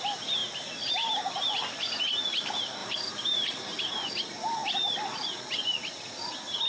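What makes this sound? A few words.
birds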